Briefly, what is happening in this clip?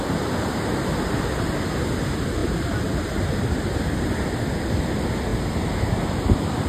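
Rough sea's surf breaking continuously on the beach, a steady rushing wash.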